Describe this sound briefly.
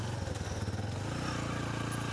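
Motorcycle engine running while being ridden, its note dropping and picking up again several times as it slows and speeds over a rough road, with a few light rattles.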